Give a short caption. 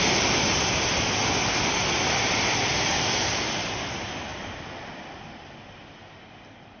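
E2 series Shinkansen passing through the station at speed without stopping.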